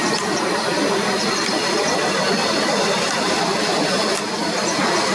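Steady background hiss with five sharp clicks spaced about a second or so apart.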